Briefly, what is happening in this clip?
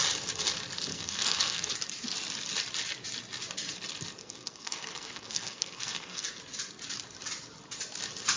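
A few light knocks.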